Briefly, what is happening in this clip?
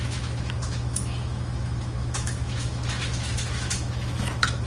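Scattered light clicks and clinks as a carbon-fibre quadcopter frame and small tools are handled on a bench, over a steady low hum.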